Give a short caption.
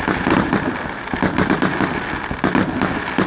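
Fireworks display.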